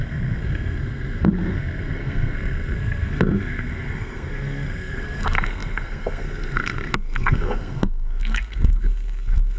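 Water sounds picked up by an underwater camera: a steady low rumble with a faint whine and a few sharp clicks, then from about five and a half seconds in irregular splashing and bubbling as a hooked smallmouth bass thrashes at the surface and a landing net goes into the water.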